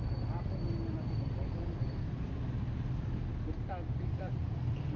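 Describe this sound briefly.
Steady low rumble of street traffic.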